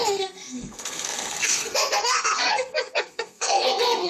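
A toddler laughing and squealing while a plastic juice bottle is run along the ridges of a panel radiator, clattering quickly over them in a rapid run of knocks about two and a half to three and a half seconds in.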